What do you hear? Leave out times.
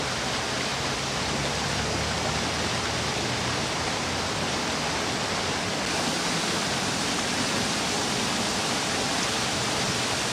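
Steady, even outdoor rushing noise with no distinct events.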